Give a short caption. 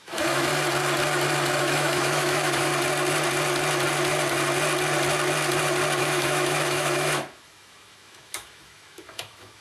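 Small electric domestic sewing machine stitching cloth with a steady hum, in long runs that stop briefly several times.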